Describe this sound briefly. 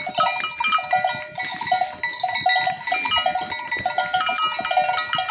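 Cowbells on cattle clanking irregularly as the animals move, several bells ringing at once.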